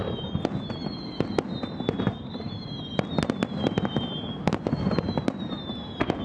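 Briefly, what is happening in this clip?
Aerial firework shells bursting in quick succession.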